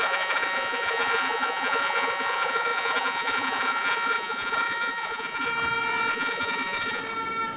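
An audience blowing many horns in long, steady notes of several pitches, with clapping underneath, in response to a campaign speech line; it gives way to the speaker's voice at the very end.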